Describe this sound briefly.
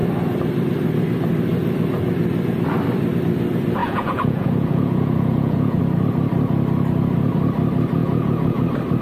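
Motorcycle engine running at a steady, unchanging speed.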